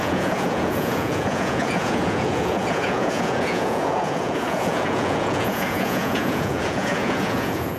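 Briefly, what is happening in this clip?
Container flat wagons of a long freight train rolling past close by: a continuous loud noise of steel wheels on the rails.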